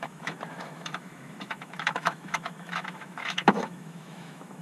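Irregular light clicks and taps of a nut driver working screws and plastic trim around a pickup's dashboard instrument cluster. One click about three-quarters of the way through is louder, and a low steady hum runs underneath.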